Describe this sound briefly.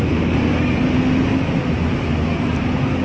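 Steady street traffic noise: engines of passing motor vehicles running and rising and falling as they go by.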